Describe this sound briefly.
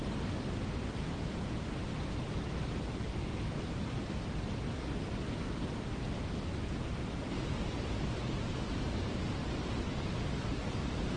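Waterfall rushing steadily.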